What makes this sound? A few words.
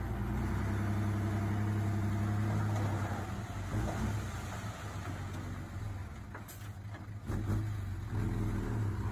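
diesel engine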